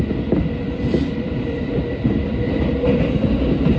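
Tokyo Metro 17000 series subway train running at speed through a tunnel, heard from inside the car: a steady rumble of wheels on rail with scattered clacks.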